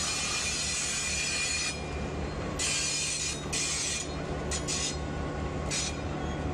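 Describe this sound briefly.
Clyde EMD bulldog-nose diesel locomotive hauling carriages slowly, its engine a steady low drone.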